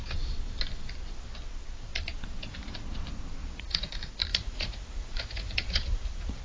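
Typing on a computer keyboard: several short runs of quick keystrokes with brief pauses between them.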